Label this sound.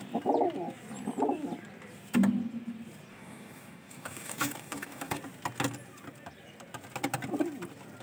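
pigeon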